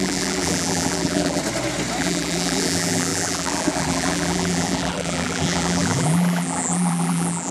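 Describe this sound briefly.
Off-road 4x4 pickup's engine revving up and down again and again under load as it claws its way out of a deep rut.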